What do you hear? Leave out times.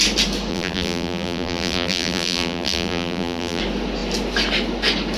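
A Korean Jindo and a bichon–schnauzer mix play-fighting: irregular clusters of scuffling and short dog vocal sounds.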